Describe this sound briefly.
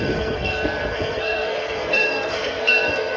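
G scale model train running on outdoor track.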